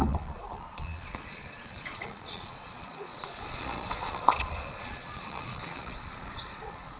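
Steady high-pitched insect trill, with a few short bird chirps in the second half. A brief low rumble comes at the start and a single click about four and a half seconds in.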